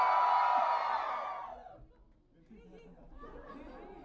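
Audience cheering and shouting together, loud at first and dying away about halfway through, leaving scattered quieter voices.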